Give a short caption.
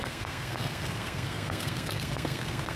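Steady rain falling, with many sharp ticks of single drops over an even hiss and a steady low hum beneath.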